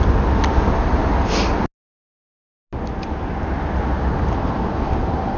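Steady low outdoor rumble with a few faint ticks, cut to complete silence for about a second midway.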